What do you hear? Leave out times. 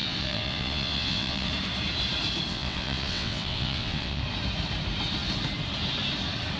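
Double-stack intermodal freight cars rolling past at speed: a steady, loud rumble and clatter of steel wheels on the rails, with a high wavering ring over it.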